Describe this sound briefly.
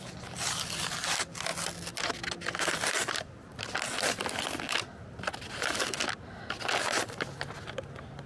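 Sandwich packaging being torn open and handled.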